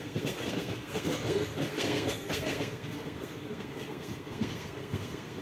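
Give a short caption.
Passenger train coach wheels running on the rails, clattering over joints with a steady low rumble, heard from the coach's open doorway.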